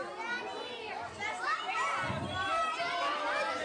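An audience of children calling out all at once, many high voices overlapping, growing louder about one and a half seconds in.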